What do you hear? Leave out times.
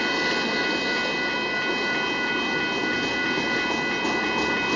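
Union Pacific double-stack container train rolling through a grade crossing: a steady rumble and clatter of freight car wheels on the rails. Steady high ringing tones, typical of the crossing's warning bell, sound over it.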